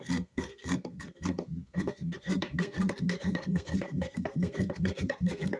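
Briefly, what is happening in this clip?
Fire-roll friction fire: a flat wooden board is pressed down and rolled fast back and forth over a cotton-and-wood-ash roll on a plywood tabletop, giving a quick, even, rasping rub stroke after stroke. The rubbing is meant to heat the roll into an ember.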